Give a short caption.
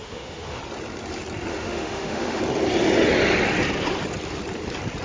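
A car passing on the road alongside.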